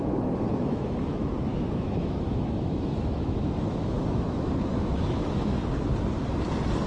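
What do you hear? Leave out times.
Ocean surf breaking and washing up a sandy beach in a steady rush, with wind buffeting the microphone.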